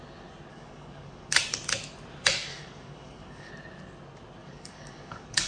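Small knife scoring crosses into chestnut shells: sharp clicks and cracks as the blade cuts into the hard shell, a quick cluster of about four around one and a half seconds in and one more near the end.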